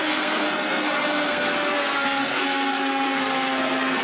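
Electric mixer grinder running steadily under load as it grinds wet green chutney. Near the end its pitch falls as the motor is switched off and spins down.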